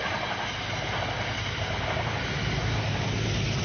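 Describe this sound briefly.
Metro-North passenger train passing close: coaches rolling and clattering over the rails.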